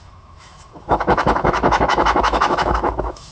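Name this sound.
scratchcard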